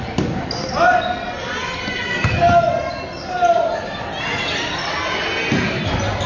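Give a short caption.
Basketball dribbled on a hardwood gym floor, a run of uneven bounces in a large hall, with voices shouting over it.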